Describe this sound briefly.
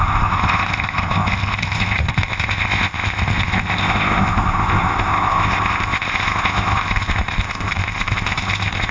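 Racing kart engine at race pace, heard from a camera mounted on the kart, its note rising and falling repeatedly through the corners.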